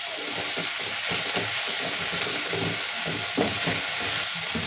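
Chopped onions and garlic sizzling in hot mustard oil in a non-stick kadhai, stirred with a wooden spatula that scrapes across the pan in quick repeated strokes.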